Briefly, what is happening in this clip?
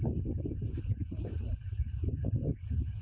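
Wind buffeting an outdoor microphone in an irregular low rumble over a steady hiss.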